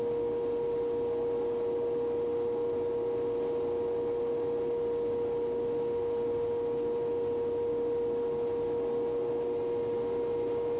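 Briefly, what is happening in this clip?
Hydraulic copy lathe machinery running at a constant pitch, a steady drone with a strong whine, idling without cutting while bat blanks are swapped.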